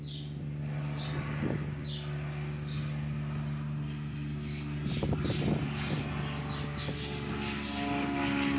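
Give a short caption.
Piper Seneca twin-engine propeller plane taking off.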